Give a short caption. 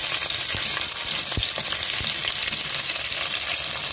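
Chopped onions and green chillies frying in hot oil: a steady sizzling hiss with small crackling pops.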